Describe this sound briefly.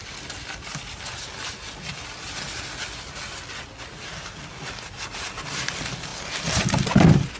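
Paper packing and a cardboard lens box handled by hand.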